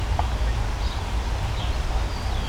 Tempelhofer Feld, Berlin, Deutschland - early evening ambience, at the poplar trees
place revisited in June
(Sony PCM D50, Primo EM172)